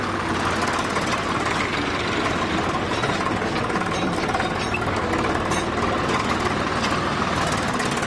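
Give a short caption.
Farm tractor's diesel engine running steadily as the tractor drives along, heard from on board close to the engine.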